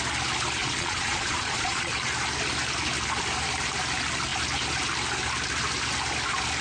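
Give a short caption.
Pond fountain with a bell-shaped nozzle, its dome of water falling and splashing steadily onto the pond surface.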